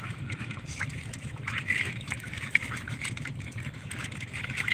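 Hands freeing fish from a tangled fishing net in the bottom of a wooden boat: faint, scattered rustles and small clicks over a low steady rumble.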